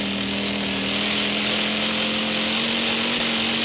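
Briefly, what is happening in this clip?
Hobby stock race car's engine heard from inside the cockpit, running hard at a fairly steady pitch under a constant rush of noise.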